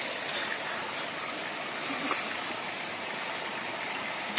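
Steady rushing background noise like flowing water, with one sharp click near the end.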